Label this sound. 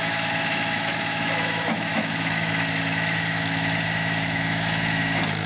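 diesel engine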